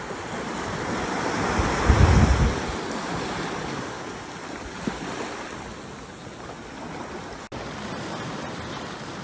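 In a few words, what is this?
sea waves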